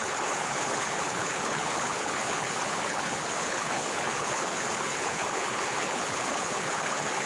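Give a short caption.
Shallow rocky stream flowing over a small cascade between boulders: a steady, unbroken splash and rush of white water.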